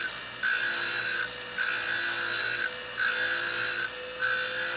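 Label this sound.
piston ring filer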